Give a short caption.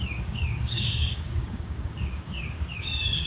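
Birds calling.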